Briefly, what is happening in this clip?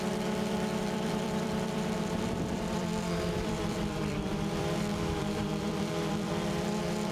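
DJI Phantom 2 quadcopter's motors and propellers humming steadily, heard from the camera on the drone. The pitch shifts as the motors change speed.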